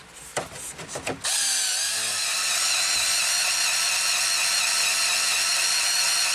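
Cordless drill running steadily as it bores a hole through plastic dash trim, a continuous whine that starts about one and a half seconds in after a few handling clicks.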